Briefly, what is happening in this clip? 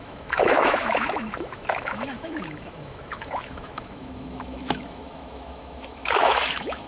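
Large fish thrashing in the shallow water of a pond being drained.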